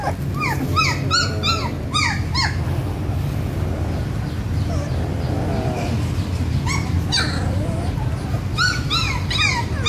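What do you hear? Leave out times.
Young puppies whimpering and squeaking in short high-pitched cries on and off.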